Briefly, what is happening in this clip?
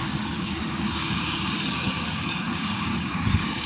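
SANY SY215C-9 excavator's Mitsubishi diesel engine running steadily under working load as the machine dumps a bucket into a truck and swings back, with an uneven low rumble throughout.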